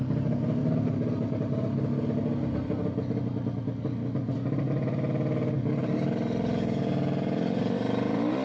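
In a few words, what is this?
motorcycle engine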